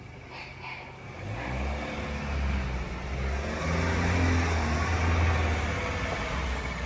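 Ford Raptor pickup's engine pulling away and accelerating, rising in pitch and loudness from about a second in, then easing off near the end. Two short sharp sounds come just before it.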